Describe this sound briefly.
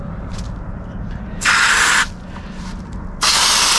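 Garden hose spray nozzle spraying water onto a paintbrush's bristles to rinse out paint.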